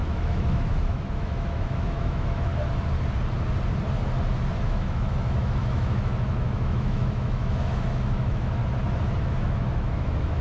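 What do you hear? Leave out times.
Scania N230UD double-decker bus under way, heard from inside on the upper deck: its five-cylinder diesel engine runs with a steady low drone over road noise.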